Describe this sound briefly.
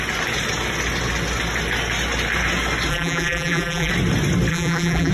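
Steady rain falling.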